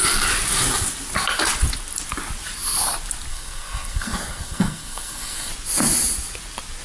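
Footsteps crunching and scuffing on loose rubble and fallen plaster, with scattered small knocks and scrapes.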